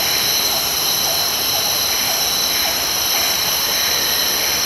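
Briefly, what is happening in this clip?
Rainforest ambience: a steady chorus of insects holding several constant high tones.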